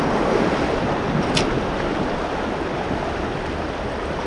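Sea surf washing over shoreline rocks, with wind on the microphone; a short high hiss about one and a half seconds in.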